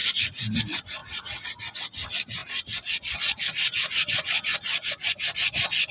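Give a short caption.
Hand-abrading of a carved wooden figure.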